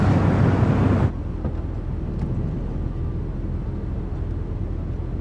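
Minivan driving: loud rushing road and wind noise cuts off abruptly about a second in. It gives way to a quieter, steady low rumble of the van heard from inside the cabin.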